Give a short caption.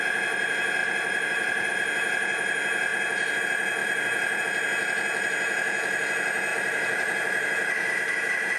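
Model EMD SD40 diesel locomotives running past on the layout: a steady, high-pitched whine over an engine-like running sound that holds at one pitch throughout.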